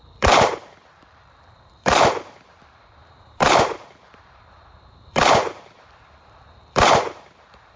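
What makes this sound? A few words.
pistol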